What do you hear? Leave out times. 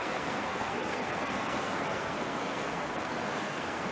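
Steady rushing of a fast-flowing creek running high, an even hiss with no change.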